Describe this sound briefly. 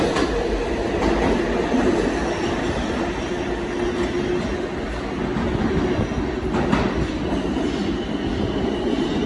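Kawasaki R142A subway train pulling away.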